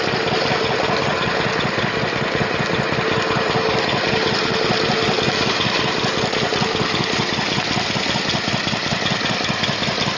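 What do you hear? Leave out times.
Single-cylinder stationary diesel engine running steadily with a fast, even chug while it belt-drives a borewell turbine pump. Water gushes from the pump's outlet pipe.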